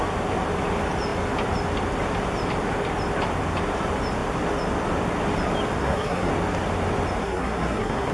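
Steady outdoor rumble and hiss with a faint steady hum under it, and a small high chirp repeating about once or twice a second.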